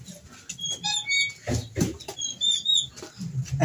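Small birds chirping: a few short high chirps about a second in and again near three seconds in, with a couple of sharp clicks around two seconds.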